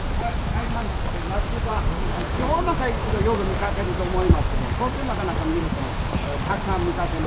Tokio, Chiyoda district, Imperial Palace East Garden - japanese excursion
passing by a group of Japanese tourists visiting the gardens, heavy rain.